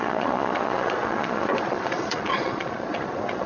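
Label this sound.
turn signal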